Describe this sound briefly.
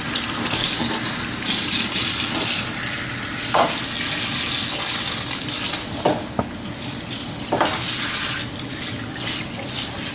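Kitchen sink faucet running in a steady stream of water.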